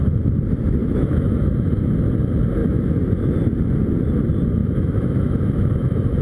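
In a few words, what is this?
wind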